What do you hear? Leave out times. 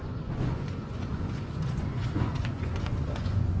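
Urban neighbourhood ambience.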